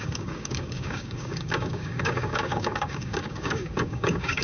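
Irregular light clicks and taps of a plastic electrical connector and its wiring being handled and fitted by gloved hands in an engine bay. The sharpest click comes nearly two seconds in, and another near the end.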